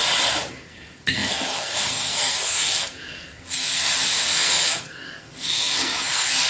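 A person breathing close to the microphone: soft hissing breaths, each about a second long, with short pauses between.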